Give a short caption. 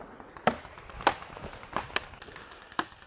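Paintball markers firing: single sharp pops at uneven gaps.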